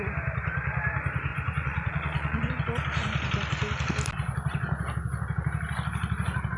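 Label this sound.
engine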